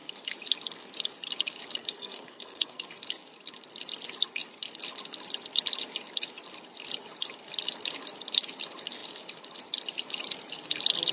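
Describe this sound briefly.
Water splashing and trickling with small clicks.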